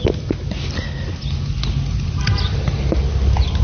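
A few sharp clicks or taps, two close together near the start and one about three seconds in, over a steady low rumble, from handling near a caged pepper plant.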